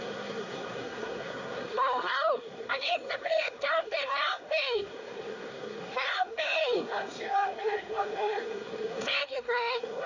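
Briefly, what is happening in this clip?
A steady machine hum from the self-stirring kettle corn kettle.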